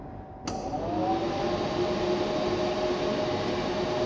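Cooling fan of a Megger Torkel 930 battery load unit switching on under half a second in. Its whine rises for a moment, then it runs steadily with a loud rush of air and a steady hum.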